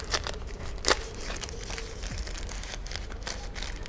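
Thin plastic wrapping crinkling as it is pulled off a small battery pack by hand, a run of quick, irregular crackles.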